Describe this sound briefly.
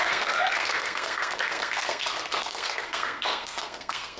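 Audience applauding.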